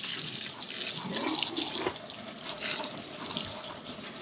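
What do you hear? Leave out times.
Kitchen sink faucet spraying water over a raw beef roast on a wooden cutting board. The water runs and splashes steadily as the meat is rinsed.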